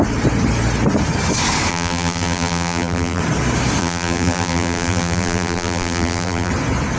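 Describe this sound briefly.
Steady engine and road noise inside a moving car's cabin.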